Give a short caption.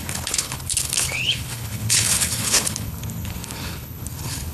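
Dry grass tinder crackling in scattered sharp clicks and snaps as it smoulders on still-hot embers, over a low steady hum.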